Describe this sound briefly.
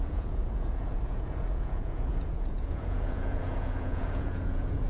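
BMW 318 driven hard on ice, heard from inside the cabin.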